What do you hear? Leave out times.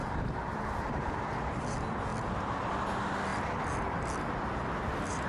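Road traffic noise.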